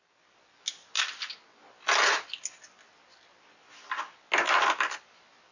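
Dry poplar leaves and a wooden clothespin being handled on a cutting mat: several short crackles and clicks, the loudest about two seconds in and about five seconds in.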